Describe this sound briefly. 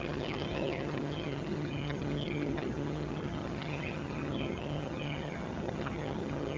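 Birds chirping again and again over a steady outdoor background noise, with a few faint crackles from a burning dry-grass tinder bundle.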